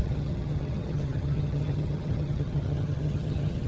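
Steady low rumble of an Embraer 175's GE CF34-8E turbofan engines at taxi power, heard from inside the passenger cabin.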